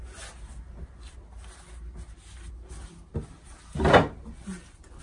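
Hands rolling a thin sheet of filled dough on a kitchen counter: soft rubbing and handling noise, with a knock a little before three and a half seconds in and a louder short thud about half a second later.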